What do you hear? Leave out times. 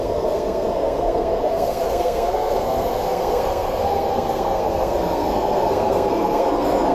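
Running noise of an MTR Tuen Ma Line China-built (C-train) metro train heard from inside the passenger car.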